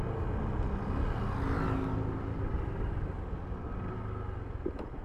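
Motorcycle riding at road speed: a steady engine and road rumble with wind noise on the microphone.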